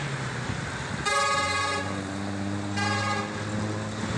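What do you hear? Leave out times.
Heavy road traffic on a wet road.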